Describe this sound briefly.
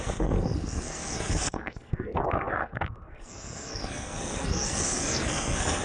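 Rushing whitewater rapids and wind noise on an action camera's microphone as a kayak runs through big waves.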